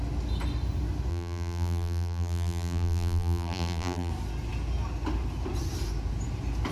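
Caterpillar 320D long-reach excavator's diesel engine running steadily under load as the long arm works the bucket in the canal. Several short knocks and clatters come in the second half.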